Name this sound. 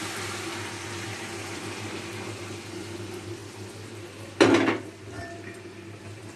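water pouring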